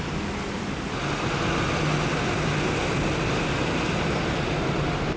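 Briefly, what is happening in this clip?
Diesel city buses running as they pull away and pass close by, over steady road traffic.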